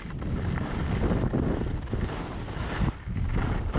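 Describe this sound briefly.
Wind buffeting a body-worn action camera's microphone while skiing downhill.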